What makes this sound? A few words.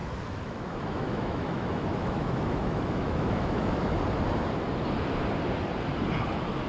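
wind and surf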